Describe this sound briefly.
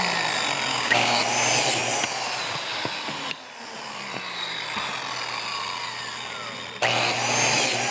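Porter-Cable biscuit joiner running, its spinning blade cutting biscuit slots into a wooden board.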